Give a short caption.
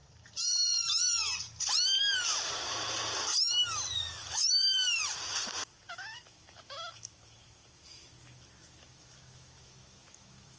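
A small kitten meowing repeatedly: a string of high, thin calls, each rising and falling in pitch.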